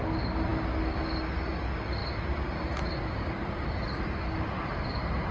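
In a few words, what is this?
insects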